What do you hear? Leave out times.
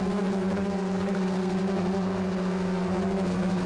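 Propellers of a hovering multirotor drone, a steady buzzing hum with many overtones heard close to the camera.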